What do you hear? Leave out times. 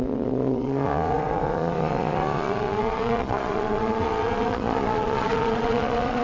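Kawasaki Ninja ZX-10R's inline-four engine accelerating hard through the gears.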